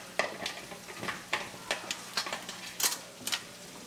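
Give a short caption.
Cleaned blue crabs being stirred in a hot pan on the stove: repeated sharp clinks and scrapes of the utensil against the pan and the crab shells over a light sizzle, with a steady low hum underneath.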